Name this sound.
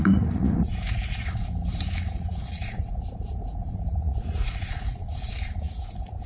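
sesame seeds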